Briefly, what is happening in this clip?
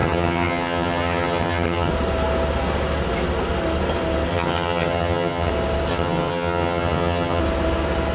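Bobcat mini-excavator's diesel engine running steadily under hydraulic load, with a low drone and tones that shift as the Rototilt tiltrotator bucket swings, tilts and digs.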